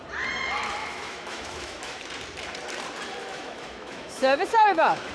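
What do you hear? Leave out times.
Badminton rally in a large hall.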